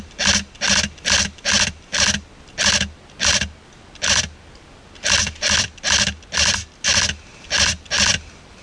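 Airsoft AKS-74U rifle firing single shots on semi-auto, about nineteen sharp cracks at two to three a second, with a pause of about a second near the middle.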